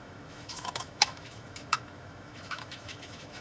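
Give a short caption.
Metal spoon clinking against a glass bowl: a few scattered taps and knocks.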